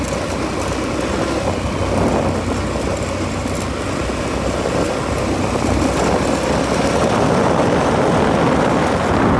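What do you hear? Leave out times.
Motorcycle running at a steady cruising speed on a gravel road, its engine partly buried under heavy wind rumble on the microphone.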